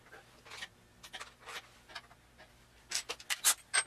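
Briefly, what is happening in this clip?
Cordless DeWalt drill run in several separate bursts.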